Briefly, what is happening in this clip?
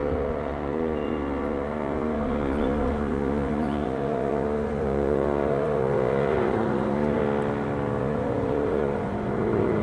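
Sentry 10V outdoor warning siren sounding a steady alert tone, several pitches held together.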